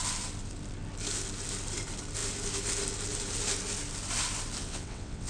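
Soft rustling and squishing of grated beetroot as it is dropped by hand into a glass jar and pressed down, in several short bursts over a steady hiss.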